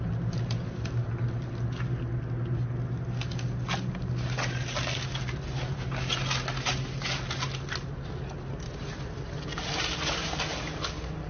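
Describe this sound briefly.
Sloth bears foraging in dry leaves and litter, giving irregular crackling, crunching and rustling as they nose through the leaves and a plastic bag, over a steady low hum.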